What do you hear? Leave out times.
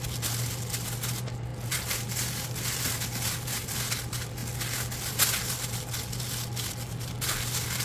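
Plastic-gloved hands handling wet marinated meat and pushing it onto bamboo skewers: soft plastic crinkling and squishing over a steady low hum.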